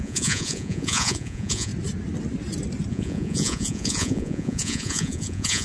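A short metal hand hoe scraping and chopping through shelly tidal mud while digging Manila clams, clinking against shells in a series of irregular strokes, over a steady low rumble.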